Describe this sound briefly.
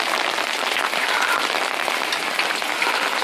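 Steady, dense patter of water drops falling on hard surfaces and hail-covered ground just after a hailstorm.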